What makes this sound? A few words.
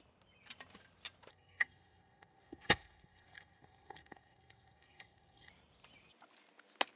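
clicks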